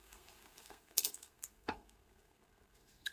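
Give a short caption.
Comic books being handled.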